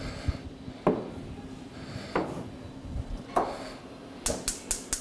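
Wooden spatula stirring milk in a stainless steel saucepan: three short strokes about a second apart. Near the end comes a quick run of about six sharp clicks.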